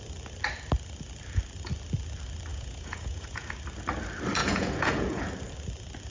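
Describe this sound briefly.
Irregular small metallic clicks and ticks from the needles and latches of a vintage Auto-Knitter circular sock knitting machine being worked by hand, stitch by stitch.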